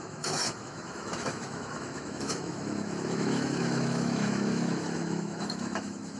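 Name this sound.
welding and metal clanks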